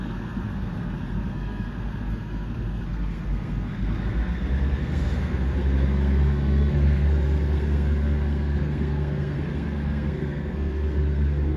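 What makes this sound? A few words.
diesel railcar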